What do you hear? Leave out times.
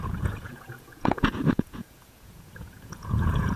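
Scuba diver breathing through a regulator underwater.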